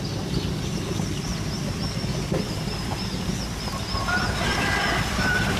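Countryside ambience: a high, thin chirping call repeating about three times a second, a few short, lower calls joining about three and a half seconds in, over a steady low rumble.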